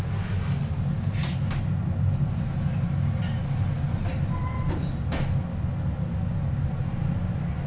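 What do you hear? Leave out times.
Passenger elevator car travelling upward: a steady low rumble with a few faint clicks.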